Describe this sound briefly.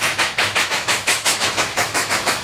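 Two K36 2-8-2 narrow-gauge steam locomotives working hard in tandem up a 4% grade.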